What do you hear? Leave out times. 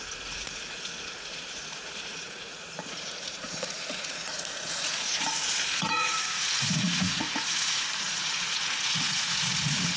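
Mushrooms and vegetables sizzling in a frying pan over campfire coals, a steady hiss.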